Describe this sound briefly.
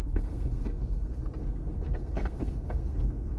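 Car on the move: a steady low rumble of engine and road noise.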